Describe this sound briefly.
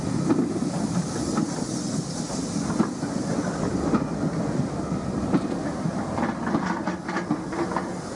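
Steam train of the Isle of Wight Steam Railway, hauled by O2 0-4-4 tank locomotive W24 Calbourne, rolling into the platform.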